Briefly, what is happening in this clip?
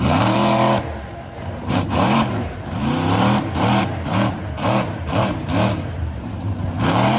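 Monster truck engine revving hard over and over, each throttle burst rising and falling in pitch.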